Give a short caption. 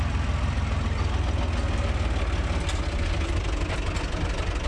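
UTB Universal 445 tractor's four-cylinder diesel engine running steadily, heard from inside its cab as a loud low chug with a few light clicks and rattles.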